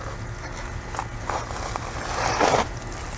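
A squash bug being crushed into woven weed-barrier fabric and mulch: a few faint scrapes, then a longer scrape about two seconds in.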